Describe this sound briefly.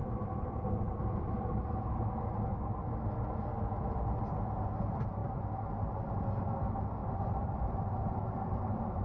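Single-engine light airplane's piston engine and propeller running, heard inside the cockpit as a steady, even drone while the plane rolls along the runway and onto the taxiway.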